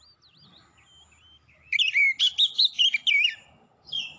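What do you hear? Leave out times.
Oriental magpie-robin singing.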